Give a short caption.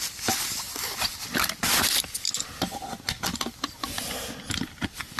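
Small plastic parts and packaging being handled by hand.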